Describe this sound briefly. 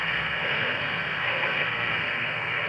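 Handheld CB walkie-talkie receiving only steady static, with the squelch open, while waiting for a reply.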